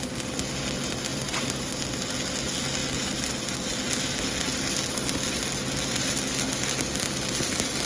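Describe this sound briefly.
Stick (shielded metal arc) welding arc burning on a tube, two welders buddy-welding it with two stingers fed from one lead.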